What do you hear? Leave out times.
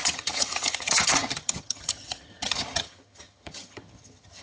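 Wrapper of a 2022 Topps Archives hobby pack of baseball cards being torn open and crinkled.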